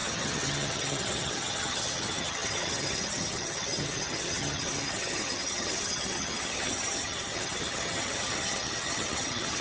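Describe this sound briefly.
Metabo angle grinder with a shrouded cup wheel grinding a scaled concrete floor, a steady grinding noise, taking off the loose, freeze-thaw damaged surface before repair.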